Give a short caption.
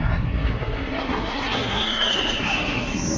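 A-10 Warthog's twin TF34 turbofan engines whining as the jet flies past, the whine falling in pitch as it passes.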